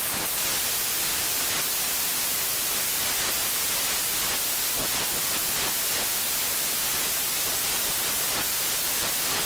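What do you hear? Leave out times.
Loud, steady static-like hiss.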